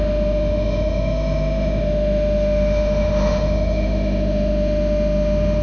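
Hot air rework station blowing steadily onto a phone's memory chip to melt its solder for removal, with a constant electrical hum.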